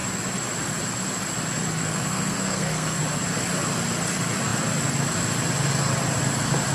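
Steady outdoor background: an even hiss with a constant high, thin insect-like whine over a low hum that wavers slightly in pitch. No calls from the monkeys.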